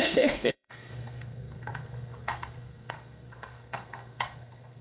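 A brief loud voice cuts off abruptly at the very start. Then a few faint, irregular light clicks and taps as a small dog noses a plastic treat puzzle toy on a hard floor, over a low steady hum.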